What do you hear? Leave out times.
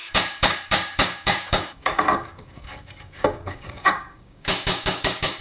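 High-speed rotary tool running in three steady bursts, cleaning rusty metal parts.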